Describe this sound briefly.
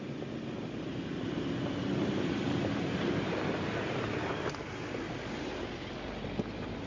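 A four-wheel drive coming along a rocky dirt track.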